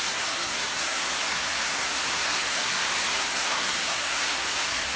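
Heavy typhoon rain pouring down steadily, an even rushing hiss of rain on corrugated metal roofs and wet concrete.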